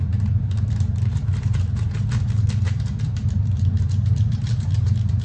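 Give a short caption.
Plastic tongs clicking and tapping against a wooden bowl as noodles are tossed with sauce.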